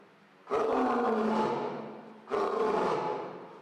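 Male lion roaring in a bout: three loud roars, each starting strong and fading away, the next one starting almost as the last dies down.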